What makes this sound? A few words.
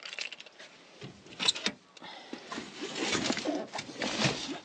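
toilet canister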